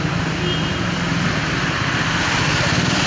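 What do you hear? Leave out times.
Motor vehicle engine running with tyre hiss on wet asphalt, the hiss growing louder.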